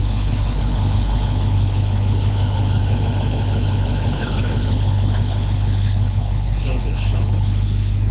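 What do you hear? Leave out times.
Dodge Challenger Hellcat Redeye's supercharged 6.2-litre HEMI V8 idling steadily, a deep, even hum.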